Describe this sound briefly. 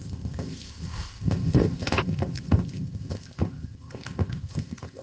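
Water sloshing in a plastic bait bucket of small bait fish as it is handled.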